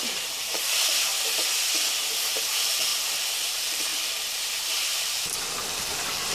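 Potato pieces and vegetable stalks frying in oil in an aluminium kadai, sizzling steadily, with a few light ticks from a spatula stirring them.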